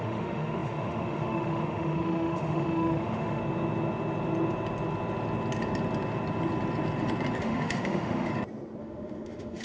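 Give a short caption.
Bench drill press running, its twist bit boring through the steel tang of a forged falcata sword, with a steady motor hum.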